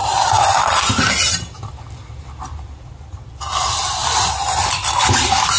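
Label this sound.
knife cutting vegetable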